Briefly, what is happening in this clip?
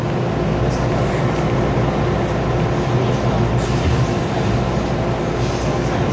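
MTR M-Train heard from inside the car.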